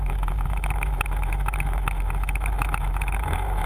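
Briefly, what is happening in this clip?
Sea-Doo personal watercraft engine running with water rushing past the hull.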